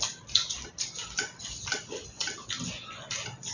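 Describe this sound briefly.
Two people eating rice and chicken curry by hand: chewing and lip-smacking, with many small clicks and the squelch of fingers mixing rice on steel plates.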